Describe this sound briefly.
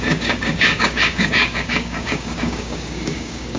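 A scratch-off lottery ticket's latex coating being scratched off in rapid repeated strokes, in three long spells broken by two short pauses.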